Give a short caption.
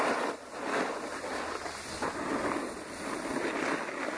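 Snowboards sliding and scraping over packed snow, a continuous rushing hiss that rises and falls from one moment to the next, with wind on the microphone.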